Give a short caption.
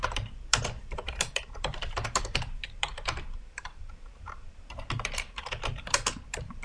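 Typing on a computer keyboard: a quick, irregular run of keystrokes.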